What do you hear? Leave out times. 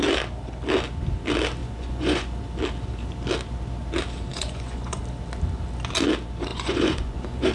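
Close-up crunching and chewing of crisp fried snacks.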